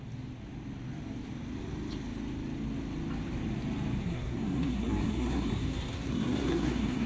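A motor vehicle's engine running, a steady low rumble that grows louder over several seconds and then holds.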